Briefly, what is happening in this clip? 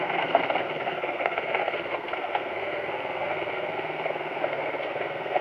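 Suzuki motorcycle engine running steadily at low speed as the bike rides over a rough stone track, with clattering and rattling from the rocks.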